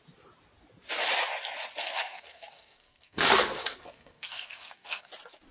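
Fine granulated sugar sprinkled over bread cubes with a soft hiss starting about a second in. Then bread cubes are poured out onto a baking sheet, landing in a loud tumbling rush about three and a half seconds in, followed by a few shorter rattles as the last cubes fall.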